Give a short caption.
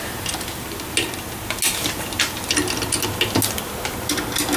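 Irregular metal clicks and clinks of a hand tool working the screws of a 1977 Harley-Davidson Sportster Ironhead engine's aluminium cam cover as they are tightened by hand.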